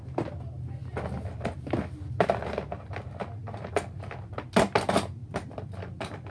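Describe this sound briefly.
Handling noise: scattered light knocks and clicks as the phone camera and plastic toys are moved about, with short rustles, over a low steady hum.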